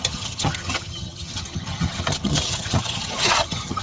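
Wet feathers being plucked by hand from a chicken over a metal bowl: scattered soft rips, ticks and patters, with a louder short rustle about three and a half seconds in.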